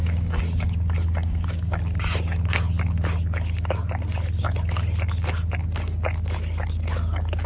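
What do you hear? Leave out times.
Miniature pony eating frozen red-fruit ice cream right at the microphone.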